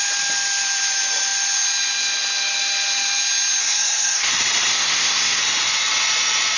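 Electric drill spinning a wire cup brush against a cast iron teapot lid, scrubbing off rust: a steady motor whine over a scratchy wire-on-metal hiss. The sound changes abruptly about four seconds in.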